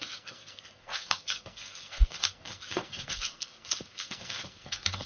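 Cat's claws scratching and scraping at the sisal pad of a wooden scratching board in quick irregular strokes, with one dull thump a little past one and a half seconds in.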